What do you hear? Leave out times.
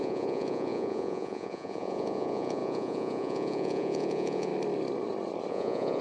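Electric motor and gears of a Vaterra Ascender RC rock crawler whining steadily as it creeps over rocks. The whine dips briefly several times and picks back up.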